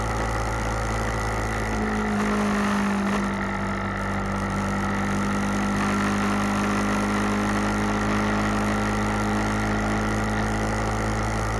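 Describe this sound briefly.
Motorcycle engine running at road speed with wind rushing past.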